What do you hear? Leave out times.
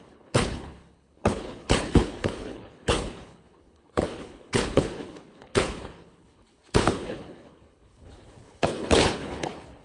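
Wolff 'Decibell' firework cake firing shot after shot.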